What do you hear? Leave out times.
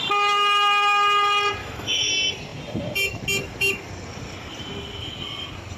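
Car horns honking over and over in congested street traffic.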